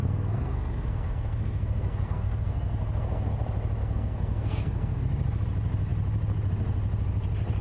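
Motorcycle engine running steadily at low speed, a constant low drone heard from the rider's seat.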